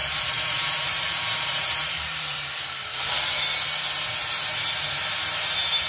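Small handheld power tool working bare metal, running in two stretches with a short pause of about a second between them and stopping near the end.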